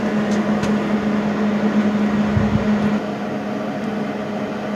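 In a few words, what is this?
machine hum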